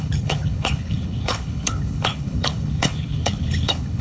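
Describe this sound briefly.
Meat cleaver chopping crab pieces on a round wooden chopping block.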